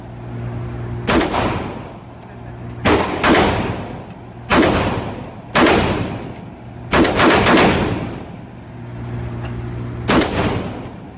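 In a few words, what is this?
gunshot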